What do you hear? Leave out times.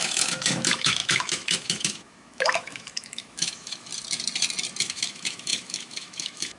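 A wire whisk beating batter in a glass mixing bowl: two long runs of fast, rhythmic strokes of metal against glass. Between them come scattered taps and knocks and a stretch of liquid being poured into the bowl.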